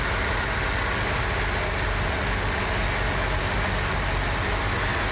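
Reliant Scimitar's Ford Essex V6 engine running steadily at an even speed, recorded close over the open engine bay.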